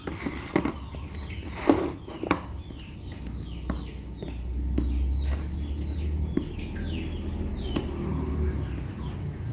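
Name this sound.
spoon and bowl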